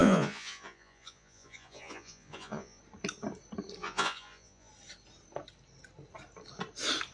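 Dishes and eating utensils clinking and knocking in irregular short taps during a meal.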